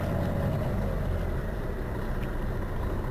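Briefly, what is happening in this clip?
Mercedes-Benz Citaro city bus standing with its rear-mounted engine idling steadily.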